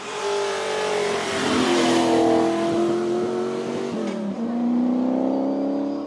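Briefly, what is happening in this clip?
TVR Griffith 200 race car's tuned Ford 289 V8 at full throttle, its pitch climbing and dropping again and again through gear changes as it accelerates up the road and drives past.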